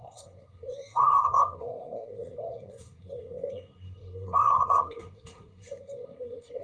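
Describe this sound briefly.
Zebra dove (perkutut) cooing.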